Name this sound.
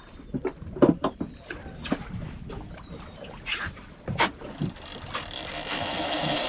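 fishing reel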